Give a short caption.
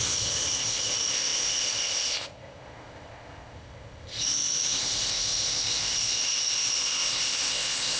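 Power drill spinning a wire wheel brush against the rusty steel slide bar of a Wilton 1755 vise's front jaw, scrubbing off rust and buildup.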